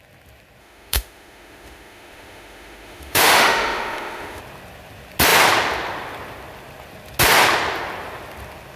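Three shots from a Phoenix Arms HP22A .22 LR pistol fired slowly, about two seconds apart, each with a long echoing tail. About a second before the first shot there is a single sharp, quieter click.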